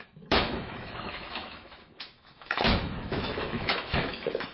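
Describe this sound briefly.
Hammer blows smashing a hollow plastic knockoff Lightning McQueen toy car, with plastic cracking and pieces clattering onto the mat. There are several separate hard hits.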